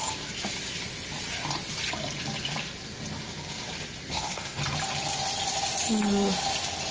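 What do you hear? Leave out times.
Kitchen tap running into a sink while dishes are washed by hand, with clinks and knocks of dishes being handled at irregular moments through the running water.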